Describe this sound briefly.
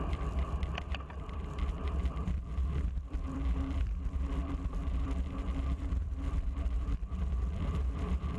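Wind rushing over a bicycle-mounted camera's microphone at riding speed, with road and tyre rumble underneath; a loud, steady, deep rush.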